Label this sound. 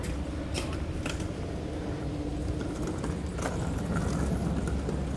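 street traffic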